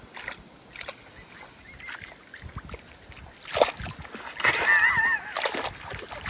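Shallow pond water sloshing and splashing as juvenile emus wade through it, with scattered short splashes. A short warbling call sounds about four and a half seconds in.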